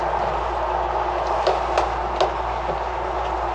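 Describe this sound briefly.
Several light, sharp plastic clicks and ticks as the red snap cover of a mega-fuse holder is handled, over a steady background hiss and low hum.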